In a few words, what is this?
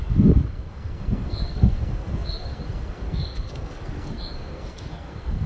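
bird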